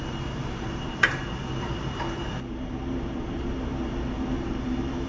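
Steady mechanical hum with a few held low tones and a faint high whine, broken once by a sharp click about a second in.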